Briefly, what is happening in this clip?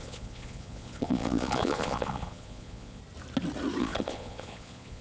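Metal cooking vessels knocking and scraping: fried onions being tapped out of a pan into a large sambar pot.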